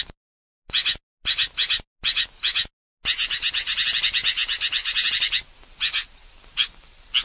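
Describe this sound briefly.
Sooty-headed bulbuls chattering noisily in a dense, continuous chorus of calls.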